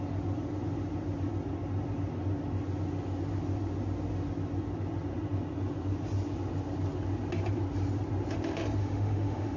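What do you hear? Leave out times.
Pot of braising spare ribs simmering on an electric cooktop, against the cooktop's steady hum.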